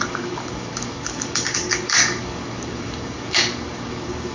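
Crab shell being cracked and picked apart by hand: a quick run of small clicks and snaps about one and a half seconds in, a sharp crack just after two seconds, and another crack about three and a half seconds in.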